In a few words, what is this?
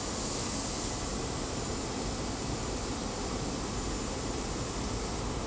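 air leak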